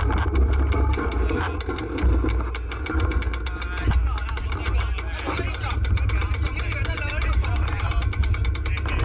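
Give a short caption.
Wind buffeting the microphone of a camera mounted on a road bicycle, with steady rattling and jolting from the mount as the bike rolls over a rough mountain road.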